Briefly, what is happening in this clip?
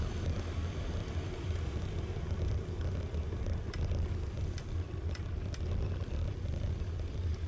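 Steady low rumble of wind and road noise while riding a folding bicycle.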